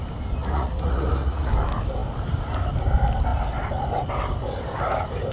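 Two Great Danes play-wrestling, with repeated short rough dog vocal sounds and a few light clicks, over a steady low rumble.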